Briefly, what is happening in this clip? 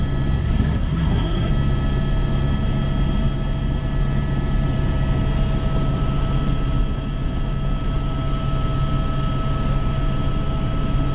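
Eurocopter AS350 B2 Ecureuil helicopter heard from inside the cockpit, running at flight power: a steady turbine whine over the low throb of the main rotor as it moves along the runway and climbs away.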